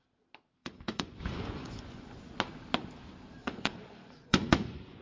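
Fireworks display: aerial shells bursting with about ten sharp bangs, the loudest two close together near the end. Between them runs a continuous rushing wash of sound that fades out near the end.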